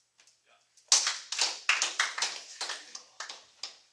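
A small group applauding in a small room, starting abruptly about a second in and thinning out toward the end.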